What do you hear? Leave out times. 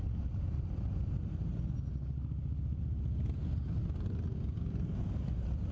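Several cruiser motorcycle engines running together in a steady, loud low rumble.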